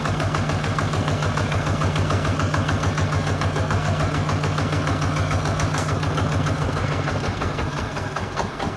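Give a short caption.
Hinota RT 155 single-cylinder diesel engine running.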